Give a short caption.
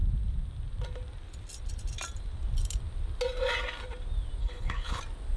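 Metal tongs and a spatula clinking and scraping against a cast iron skillet as slices of bread are laid in and turned, in a scatter of short knocks and scrapes. A steady low rumble of wind buffets the microphone throughout and is the loudest thing heard.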